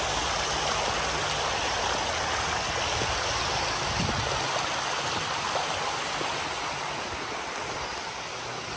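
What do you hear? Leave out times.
Steady rushing of running water, like a stream.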